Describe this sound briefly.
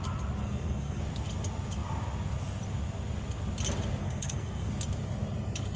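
Metal hand tools clinking and tapping against a diesel engine's cylinder head as its head bolts are undone with a long T-handle wrench.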